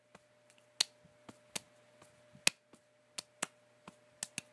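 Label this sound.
clicks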